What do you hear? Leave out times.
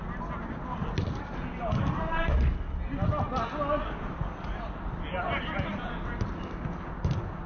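Players calling out during a small-sided football game, with scattered sharp thuds of the ball.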